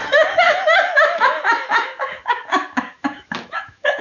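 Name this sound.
laughter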